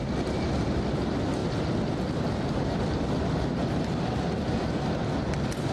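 Steady, loud rumbling noise of an ice hockey arena during play, heavy in the low end, with a faint sharp knock about one and a half seconds in.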